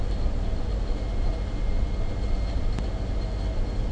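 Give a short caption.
Steady low electrical hum with hiss, unchanging throughout, with a few faint clicks.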